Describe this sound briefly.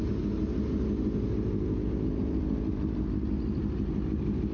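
Motorcycle engines running at a standstill, a steady low rumble. After an abrupt cut, a motorcycle engine heard on board while riding.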